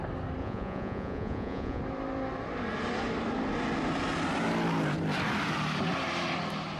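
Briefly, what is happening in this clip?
Mercedes-AMG GT4 race cars' 4.0-litre biturbo V8 engines at full throttle passing by, accelerating through the gears: the engine pitch climbs and drops back at each upshift, over several separate passes.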